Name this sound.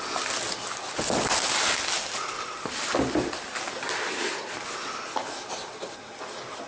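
plastic wrap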